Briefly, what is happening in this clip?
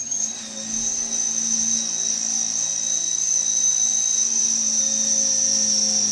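Cordless drill drilling into steel. It gives a steady high whine.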